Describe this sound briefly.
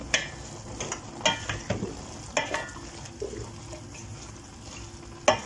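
Wooden spoon stirring chopped green peppers in a stainless steel pot of boiling vinegar, oil and water, with a steady sizzle from the pot underneath. A few sharp knocks of the spoon against the pot.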